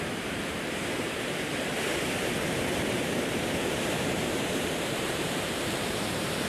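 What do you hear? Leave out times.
Ocean surf breaking and washing over a rocky shore.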